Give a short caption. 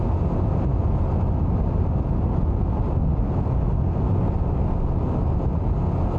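Motorcycle cruising at a steady speed: a continuous low rumble of engine and road noise mixed with wind rushing over the microphone.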